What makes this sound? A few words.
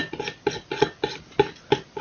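spoon and bowl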